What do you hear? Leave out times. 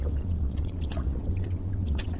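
Water bubbling and gurgling at the edge of a lake: irregular small plops over a steady low rumble.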